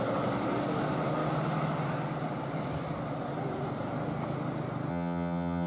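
Engine of a high-deck tour bus pulling away with a steady low hum, mixed with a passing motorcycle's engine.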